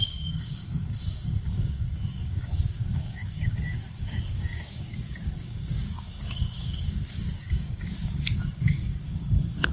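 Steady high-pitched drone of insects, with a few faint chirps, over a low rumble that rises and falls.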